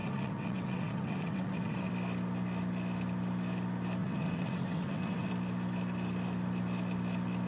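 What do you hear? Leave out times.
Steady electrical hum of running aquarium equipment, with faint bubbling from air bubbles rising in the tank.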